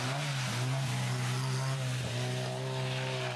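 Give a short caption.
Honda rally car engine revving hard, its pitch climbing and dropping again and again with gear changes and lifts, over rushing tyre noise.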